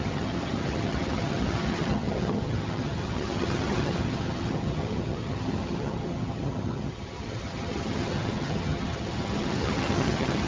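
Hurricane Ike's wind and heavy rain: a steady, loud rush of storm noise that eases briefly about two-thirds through and then builds again.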